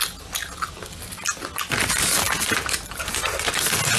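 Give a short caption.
Close-up chewing and biting of deep-fried brown-sugar glutinous rice cakes (ciba) with a crisp crust and runny syrup filling: a dense run of small crunches and wet mouth clicks.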